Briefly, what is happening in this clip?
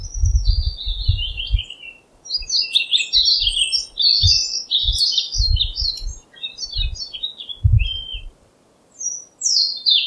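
Small birds chirping and singing in quick, high chirps and trills that overlap.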